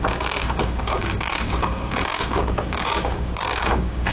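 Small scissors snipping through a sheet of acetate, trimming a narrow strip off its edge: a string of short, crisp snips, roughly one every half second to second.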